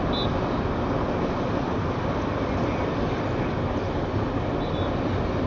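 Steady low rumble of the Japan Coast Guard 1000-ton patrol vessel Kunisaki's diesel engines running as it lies alongside the quay. Two faint short high chirps sound over it, about half a second and five seconds in.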